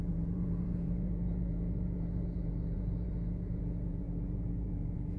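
A car's engine and road noise heard from inside the cabin while driving slowly: a steady low hum with a constant drone.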